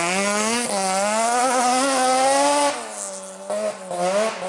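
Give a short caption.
Rally car engine revving hard on a gravel stage.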